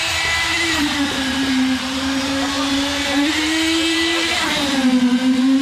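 Concrete needle vibrator running, its poker worked down into freshly poured slab concrete between the rebar. The motor gives a steady whine whose pitch dips and recovers twice as the load changes.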